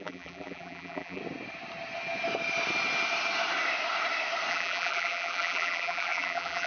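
Munich S-Bahn class 423 electric multiple unit passing close by. Its wheel and rail noise grows loud about two seconds in, with a steady high whine from its electric traction drive.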